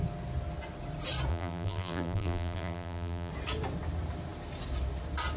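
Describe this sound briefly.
A metal utensil stirring in a cooking pan and clinking against it: scattered sharp clinks.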